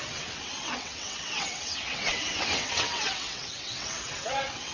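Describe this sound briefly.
Several wing slot cars racing, their small electric motors whining and sweeping up and down in pitch as the cars accelerate and brake around the track, many passes overlapping.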